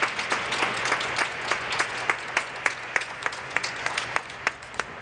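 Audience applauding, the clapping thinning out to a few scattered last claps and stopping near the end.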